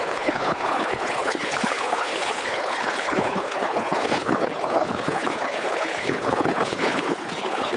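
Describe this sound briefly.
Shallow river rushing steadily over stones in a riffle.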